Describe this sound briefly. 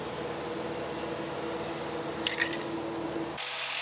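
Electric arc welding on the steel hull plate overhead.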